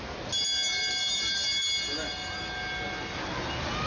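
A track-cycling bell rings loudly for about a second and a half, then dies away. It is the final-lap bell, signalling that the riders have started their last lap.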